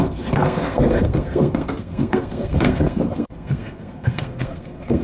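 Small padded gift packets being handled and packed into a cardboard gift box: a string of soft rustles and light knocks, with the box lid fitted on near the end.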